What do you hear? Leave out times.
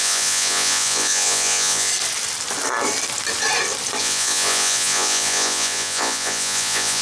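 Sliced onions sizzling steadily in hot oil in a wok, stirred with a spatula that clicks and scrapes against the pan now and then.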